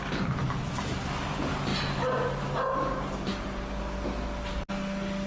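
A few short animal calls, the loudest two about halfway through, over a steady mechanical hum.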